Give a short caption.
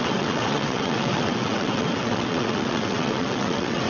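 Combine harvester running steadily under working load, with its unloading auger discharging grain into a grain trailer running alongside.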